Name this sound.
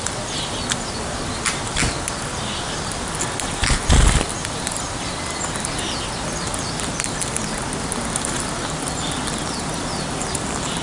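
sparrow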